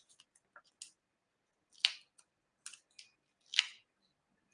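A few short, crisp paper crackles, about a second apart: foam adhesive dimensionals being peeled off their backing sheet and pressed onto a die-cut cardstock cup.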